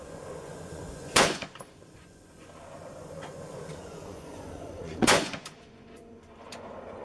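Two shots from an AR-15 rifle firing .223 Remington, about four seconds apart, each a sharp crack with a brief echoing tail.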